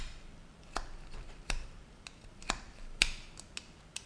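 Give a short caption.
Irregular light clicks, taps and short scraping strokes of hands working with small tools and parts.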